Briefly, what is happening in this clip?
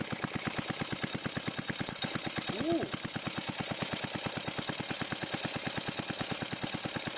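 Cast-iron Briggs & Stratton single-cylinder four-stroke engine, fitted with a glass head, running steadily on natural gas: a rapid, even stream of firing pulses.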